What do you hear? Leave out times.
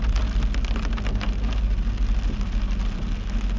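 Heavy rain falling on a moving car, with the car's low road and engine rumble underneath.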